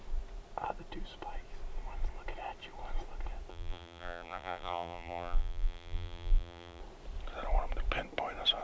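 A man whispering in a few short bursts over a steady low rumble on the microphone.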